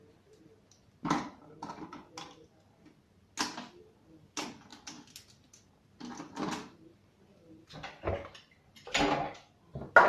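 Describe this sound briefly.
Hard plastic baby bottles, caps and teats clicking and clattering as they are handled and set into an electric steam sterilizer's rack: a series of short knocks with gaps between them.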